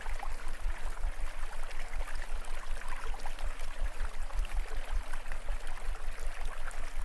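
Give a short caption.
Steady rushing sound like a running stream, with a loud low tone underneath that pulses rapidly and evenly. This is typical of the masking layer that covers the hidden affirmations in a subliminal track.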